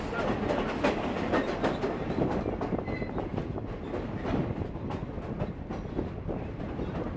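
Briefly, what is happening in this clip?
Excursion train rolling along the track, heard from an open-air car: a steady rumble with a dense clatter of wheels over the rails, and a few brief high chirps.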